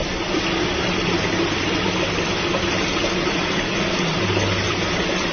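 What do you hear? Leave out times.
Steady trickle of water flowing in a small stream.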